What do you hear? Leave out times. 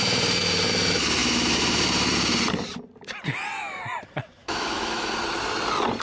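A cordless drill boring through a hard plastic ATV panel.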